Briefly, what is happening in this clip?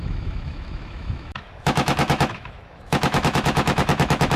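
Machine-gun fire in rapid bursts.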